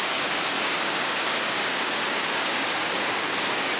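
River water rushing over a weir and churning into white water below: a loud, steady rush.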